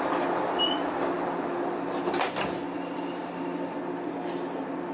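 JR 103 series electric train standing at the platform, its onboard equipment humming steadily, with a single sharp click about two seconds in.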